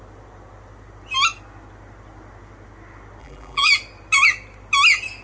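Tawny owl calling: one short, hooked call about a second in, then three louder ones in quick succession near the end, followed by a faint fourth.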